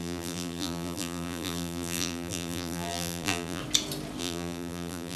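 Hand mixing and squeezing rice with curry on a steel plate, making many short wet, sticky clicks, over a steady low hum.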